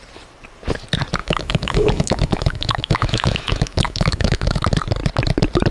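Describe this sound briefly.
ASMR mouth sounds with tapping: a dense run of rapid clicks and taps.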